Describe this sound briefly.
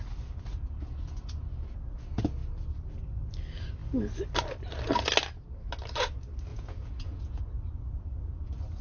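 Hands handling paper on a craft desk: paper sliding and rustling, with scattered sharp clicks and taps.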